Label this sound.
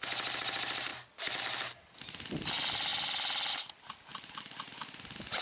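airsoft gun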